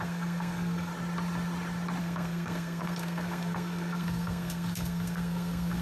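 Treadmill running with a steady motor hum while a husky walks on the moving belt, her paws and claws ticking on it irregularly, a few times a second.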